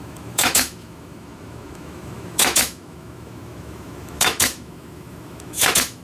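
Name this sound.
pin nailer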